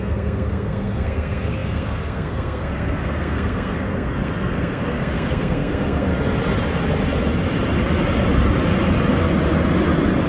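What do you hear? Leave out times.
Jet engines of a Boeing 737-800 airliner on final approach to land, a steady jet noise that grows a little louder as the plane comes closer.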